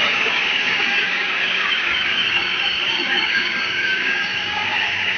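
Toy train set's locomotive running around its track: a steady high-pitched whirring squeal from its small electric motor and gears.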